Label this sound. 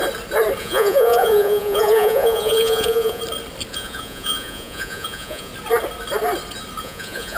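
dog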